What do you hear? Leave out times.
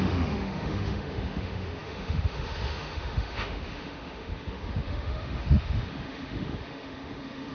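Side-loader garbage truck's engine revving up as it pulls away.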